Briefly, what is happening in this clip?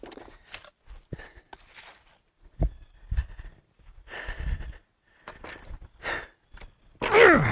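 Footsteps on leaf litter, scuffs and scattered knocks of a hand-held log lever against wood as a heavy oak log is pried off a plank skid, with a man's hard breathing.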